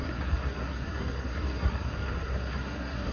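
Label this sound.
vehicle engine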